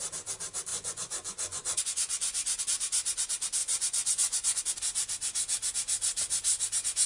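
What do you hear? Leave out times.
Hand sanding of a plastic scale-model car body's wheel arch.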